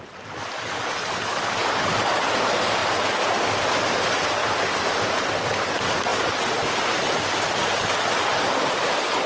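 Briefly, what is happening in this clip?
Ocean surf washing over shoreline rocks, swelling and easing, with wind buffeting the microphone.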